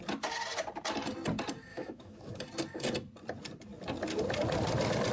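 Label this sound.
embroidery machine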